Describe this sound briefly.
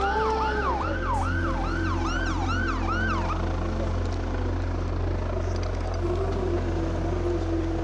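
Emergency vehicle sirens.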